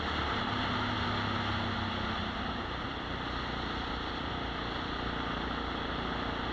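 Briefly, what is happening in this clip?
Motorcycle engine pulling away and accelerating.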